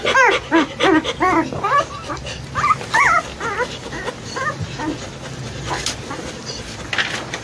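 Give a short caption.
Ten-day-old Labrador puppies squeaking and whimpering as they jostle to nurse.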